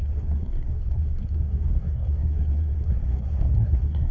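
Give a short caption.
Mercedes-Benz-engined Irizar New Century 3.90 coach running steadily at highway speed: a constant low rumble of engine and road noise, heard from inside the passenger cabin.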